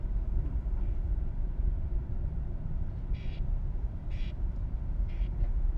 ICE station, Limburg an der Lahn, Deutschland - high speed train
quiet station ambiance, then a ICE3 train rushes through at high speed
(Sony PCM D50, Primo EM172)